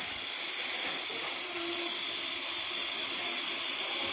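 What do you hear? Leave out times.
A pot of soup at a rolling boil on an induction cooktop.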